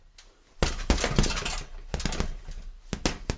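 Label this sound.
heavy bag punches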